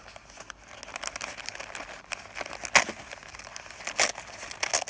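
Tissue paper crinkling and rustling as it is unfolded by hand inside a gift box, with sharper crackles about three seconds in and again a second later.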